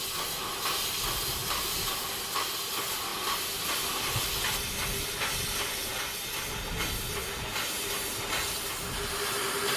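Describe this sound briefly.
Small one-foot gauge live-steam locomotive standing in steam, hissing steadily.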